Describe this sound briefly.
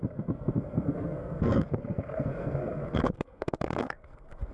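Pool water gurgling and sloshing around a waterproof action-camera housing as it moves in and under the water, muffled, with many sharp knocks and clicks.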